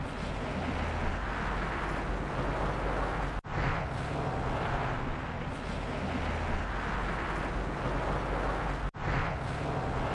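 Steady city street traffic ambience: a low rumble under an even hiss, cutting out for an instant twice, about a third and three quarters of the way through.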